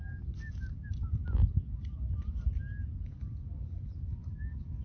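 Birds giving short, high chirps every so often, over a low rumble of wind on the microphone.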